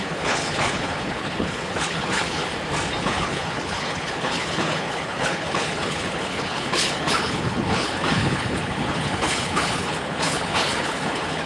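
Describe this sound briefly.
Freight train of tank wagons rolling past: a steady rolling noise of wagon wheels on the rails, with many irregular clicks as the wheels pass over rail joints.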